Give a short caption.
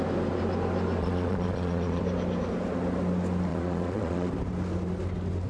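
A passenger ferry's engines drone steadily, heard from the open deck: a low hum under a wash of wind and sea noise.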